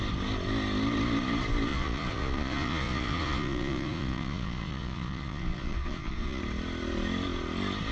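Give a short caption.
Enduro motorcycle engine heard from on the bike as it is ridden over a rough dirt-and-grass trail, its pitch rising and falling with the throttle.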